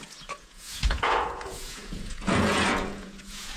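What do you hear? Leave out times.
Metal oil drums being tipped and shifted by hand, giving a series of knocks and thuds with some scraping between them.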